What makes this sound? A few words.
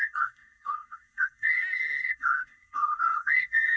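whistling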